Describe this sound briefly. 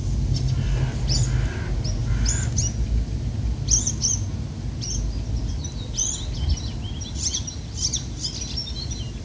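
Several small songbirds singing: short high chirps scattered throughout.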